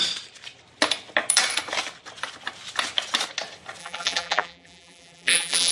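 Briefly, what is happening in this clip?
Metal clinks and clicks as a socket and ratchet are handled and a spark plug is unscrewed by hand from a small two-stroke trimmer engine.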